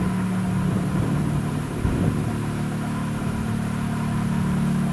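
Eurocopter EC155 helicopter on approach, heard from a distance as a steady low drone of its turbines and rotors.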